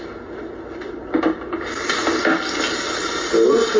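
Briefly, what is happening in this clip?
Kitchen work sounds: a few light knocks and clatters of utensils and dishes.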